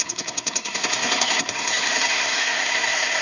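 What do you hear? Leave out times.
Small metal lathe turning an aluminium bar blank while the cutting tool roughs its outside diameter down toward concentric, with a fast, even knocking and a high whine.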